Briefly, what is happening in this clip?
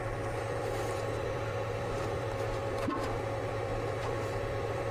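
Steady background hum throughout.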